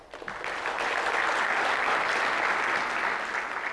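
Audience applauding: dense clapping that swells over about the first second and begins to thin out near the end.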